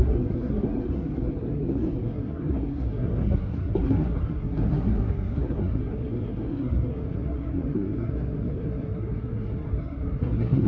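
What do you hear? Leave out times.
PATH PA5 subway train running at speed, heard from inside the car.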